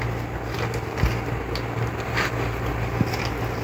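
A steady low hum, with a few faint clicks and rustles of a spoon and a plastic bag of marshmallows as they are added to a bowl of shaved ice and toppings.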